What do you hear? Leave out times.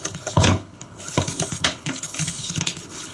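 Rustling and light clicking as a thin two-core power cord is pulled across a sheet of paper and handled.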